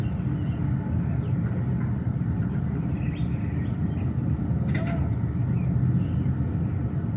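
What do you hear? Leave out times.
Birds chirping and singing.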